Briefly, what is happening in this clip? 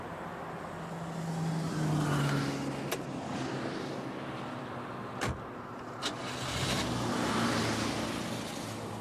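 Cars passing at speed on a motorway: several rushing pass-bys over a steady low engine drone.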